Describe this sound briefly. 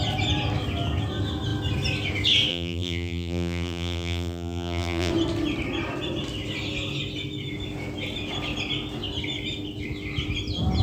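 A flock of young Australorp chickens peeping and clucking continuously in a dense high chatter.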